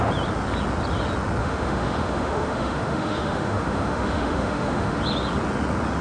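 Small birds chirping faintly: short, high, scattered calls over a steady background hiss. A louder rushing noise cuts off suddenly just under half a second in.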